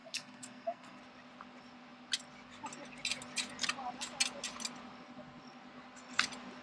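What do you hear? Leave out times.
A knife sawing through the fabric seat of a folding camping stool.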